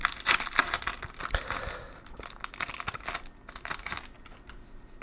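Foil trading-card pack wrapper being torn open and crinkled by hand: a run of quick, dry crackles, thickest in the first few seconds and thinning out toward the end.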